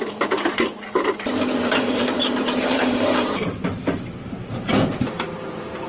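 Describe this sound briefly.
Metal clinking and knocking as blackened metal parts are handled in a steel pot in a stainless steel sink.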